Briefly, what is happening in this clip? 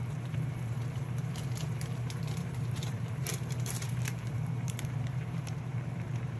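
Ramen cooking on the stove: a steady bubbling boil over a constant low hum.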